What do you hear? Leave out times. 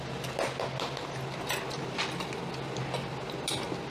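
Metal spoons clinking and scraping against stainless steel rice bowls, a few sharp clinks scattered through, with a steady low hum underneath.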